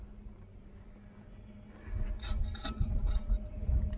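Crampon footsteps crunching on snow. After about two seconds they join a low rumble of wind on the microphone and a few short clicks and scrapes of climbing gear.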